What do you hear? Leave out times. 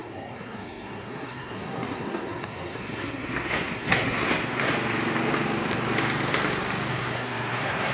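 Insects, crickets or cicadas, keep up a steady high-pitched drone throughout.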